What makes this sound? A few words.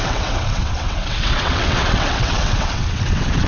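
microphone noise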